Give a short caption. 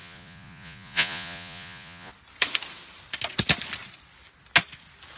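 A long knife chopping at bamboo poles: sharp, irregular strikes, some in quick clusters.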